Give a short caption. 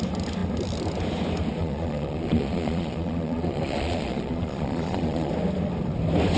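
Outboard motor running steadily at trolling speed as the boat moves through the water, with wind on the microphone and a few brief hissy swells.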